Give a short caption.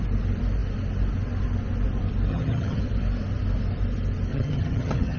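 Steady low hum and rumble of running machinery.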